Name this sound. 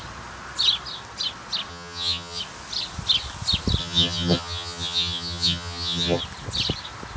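sparrow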